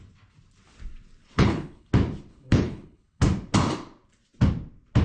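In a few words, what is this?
hammer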